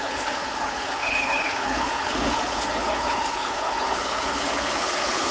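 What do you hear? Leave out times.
8x8 Tatra trial truck's diesel engine working under load as it climbs a muddy slope.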